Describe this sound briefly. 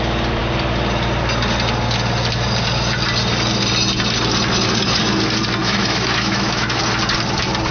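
Kioti DK5310SE diesel tractor running steadily under load while pulling a PTO rototiller through the soil.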